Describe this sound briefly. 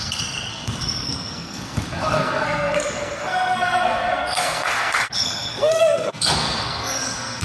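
Pickup basketball on a hardwood gym floor: a basketball bouncing in repeated sharp thuds, with sneakers squeaking and players calling out, all echoing in the large gym.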